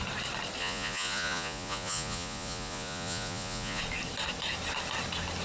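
A utensil stirring thick tempura batter in a bowl: soft mixing with scattered light clicks of the utensil against the bowl, coming more often in the last couple of seconds.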